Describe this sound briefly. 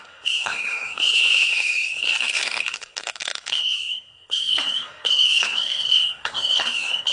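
A 91-shot Saturn missile battery firing in rapid succession.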